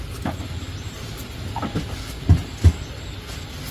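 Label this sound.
animal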